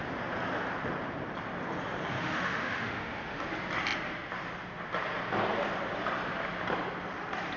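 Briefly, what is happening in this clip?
Ice hockey play: a steady scraping hiss of skates on the ice with scattered sharp clacks of sticks on the puck.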